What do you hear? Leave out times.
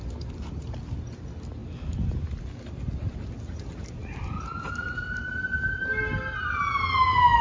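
Low rumble of street noise.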